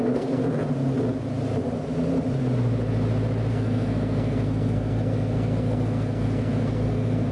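Exhaust of a 2006 Dodge Charger R/T's 5.7-litre Hemi V8 through a dual stainless sport muffler, revved in short blips, then held at a steady raised rpm for about five seconds before dropping back near the end.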